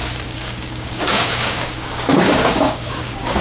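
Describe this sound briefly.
Soft rustling and knocking as plastic-wrapped air fryer parts are handled, in a few short bursts.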